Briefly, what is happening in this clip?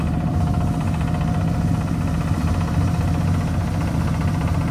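An engine running steadily.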